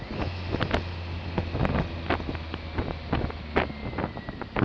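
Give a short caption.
Wind buffeting the microphone of a moving motorcycle, with irregular thumps throughout.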